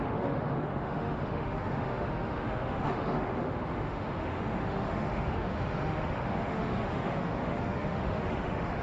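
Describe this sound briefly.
Jetfoil passenger hydrofoil running past at speed on its foils: a steady loud rush from its gas turbines and water jets, with a faint high whine throughout.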